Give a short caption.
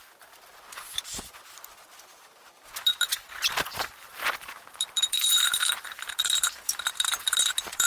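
Steel radius rod of an early Ford back axle being set in place on the axle and torque tube rig: a run of metal clanks and scrapes with a ringing tone.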